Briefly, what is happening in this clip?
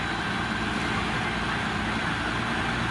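Fire engines' diesel engines running at a fire scene.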